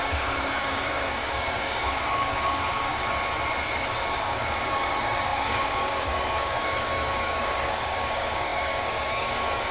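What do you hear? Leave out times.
Hair dryer running steadily: a continuous rush of blown air with a thin, steady whine in it.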